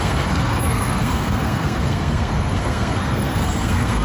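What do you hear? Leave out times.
Steady low rumble of passing vehicles.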